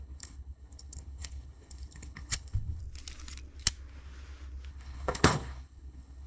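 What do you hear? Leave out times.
Metal clinks and small clicks of a piston ring expander tool being handled as a top compression ring is spread and slid onto a piston, over a steady low hum.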